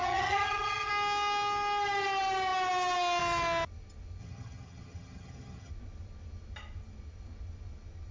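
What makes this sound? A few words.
siren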